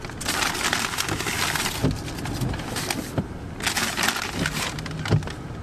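Paper takeout bag rustling and crinkling as a hand rummages inside it, with a couple of dull knocks.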